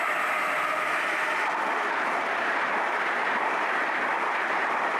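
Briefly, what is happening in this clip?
Great Western Railway Hitachi Intercity Express Train (Class 800-series) passing at speed: a steady loud rush of wheels and air.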